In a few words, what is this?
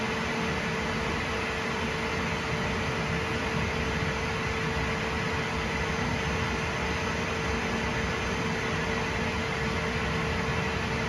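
carpet cleaner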